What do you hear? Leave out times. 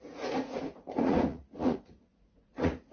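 Supplies being put away in a drawer: an irregular run of knocks, clatters and rustles, with pauses between them.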